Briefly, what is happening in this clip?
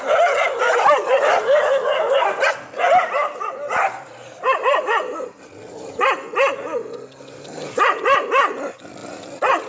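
Stray dogs barking, yipping and whining while begging for food.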